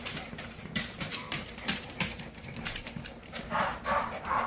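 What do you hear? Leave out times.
Small dogs' claws clicking and pattering on a hardwood floor as they scamper and jump about, in quick irregular clicks.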